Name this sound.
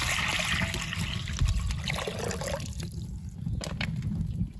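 chopping and pouring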